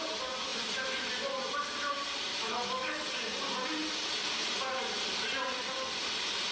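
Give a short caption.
Indistinct talking under a loud, steady hiss, heard as footage played back through a loudspeaker.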